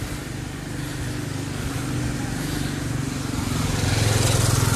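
A motor vehicle engine hums steadily and grows louder from about three and a half seconds in, with road and wind hiss rising along with it.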